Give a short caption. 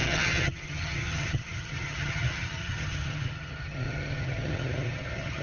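Honda CRF250R's four-stroke single-cylinder engine racing hard, its pitch climbing repeatedly under throttle and dropping off sharply each time the throttle is chopped. Wind buffets the microphone throughout.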